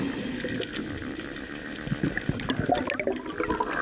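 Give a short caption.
Scuba diver's regulator breathing underwater.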